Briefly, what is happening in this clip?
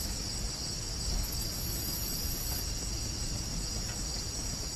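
Crickets chirring steadily in a high, continuous band.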